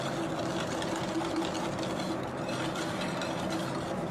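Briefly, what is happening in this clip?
Wire whisk stirring chocolate batter by hand in a glass bowl: a continuous quick swishing and scraping of the wires against the glass.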